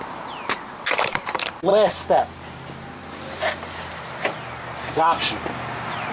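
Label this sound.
handling knocks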